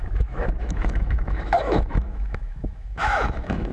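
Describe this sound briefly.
Underwater camera noise: a steady low rumble of water moving over the camera housing, broken by a few sharp knocks.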